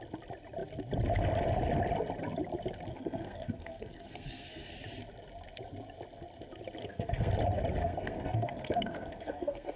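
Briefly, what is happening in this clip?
Scuba diver breathing through a regulator underwater.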